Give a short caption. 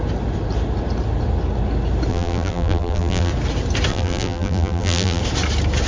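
A man chewing a big mouthful of burger, faint soft mouth ticks, over a steady low rumble in a car cabin.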